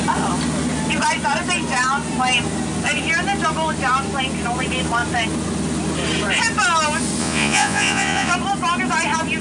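A tour boat's motor running with a steady low hum beneath voices on board.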